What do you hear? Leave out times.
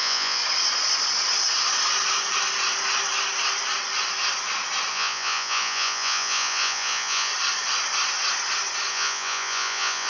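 OO gauge model trains running on the layout's track, wheels rattling over the rails with a steady hum underneath.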